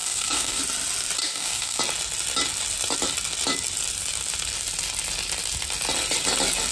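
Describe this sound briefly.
Ginger-garlic paste frying in hot oil in a wok, a steady sizzle, while a metal spatula stirs and scrapes it, clicking against the wok again and again.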